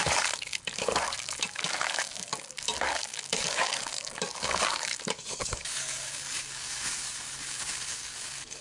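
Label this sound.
cat; mixing bowl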